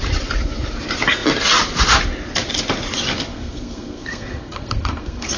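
Light clicks, taps and rustling as a boxed makeup palette and its packaging are handled.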